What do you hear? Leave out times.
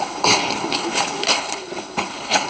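Hands handling a metal steelbook Blu-ray case and a cardboard slipcase.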